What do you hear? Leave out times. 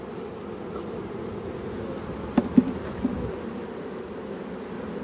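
Honeybees humming steadily from an open, crowded nuc colony as frames covered in bees are lifted out.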